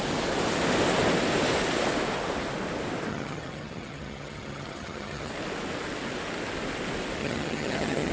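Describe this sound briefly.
Ocean surf breaking on a rocky shore.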